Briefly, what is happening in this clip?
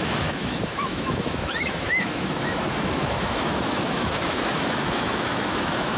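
Whitewater of the Merced River rushing steadily through a narrow granite chute at the brink of Nevada Fall.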